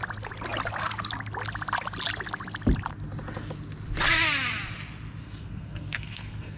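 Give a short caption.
Fishing tackle handled on a kayak: a fast, fine ticking.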